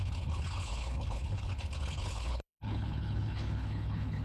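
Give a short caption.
Loud, cammed and supercharged 427 LSX V8 running, with strong low rumble and an uneven pulse.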